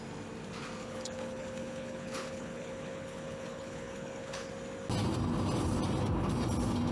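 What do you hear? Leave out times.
Automatic coffee machine.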